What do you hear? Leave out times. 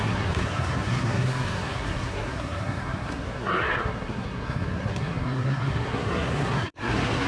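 Steady street traffic noise.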